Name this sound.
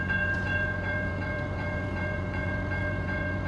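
crossing bell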